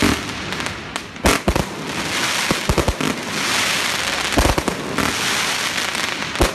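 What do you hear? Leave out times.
A 100-shot aerial fireworks cake firing at close range.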